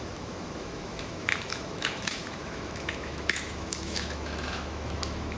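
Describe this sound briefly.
Shell of a large cooked prawn being peeled apart by hand: scattered sharp cracks and crackles as the shell breaks, with soft wet squishing of the sauced meat.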